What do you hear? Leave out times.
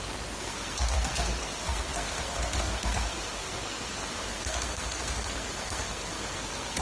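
Typing on a slim white low-profile keyboard: faint key clicks in short irregular bursts with brief pauses between them.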